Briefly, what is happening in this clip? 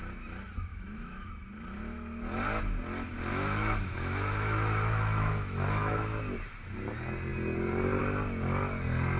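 ATV engines revving hard through a mud hole, pitch rising and falling in repeated surges of throttle.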